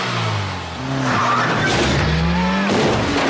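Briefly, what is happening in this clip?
Citroën BX engine revving up and down while its tyres squeal, as the car spins in tight circles on tarmac.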